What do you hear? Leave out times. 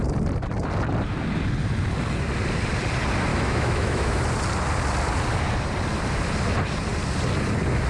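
Loud, steady rush of freefall wind buffeting a skydiver's helmet-mounted camera microphone.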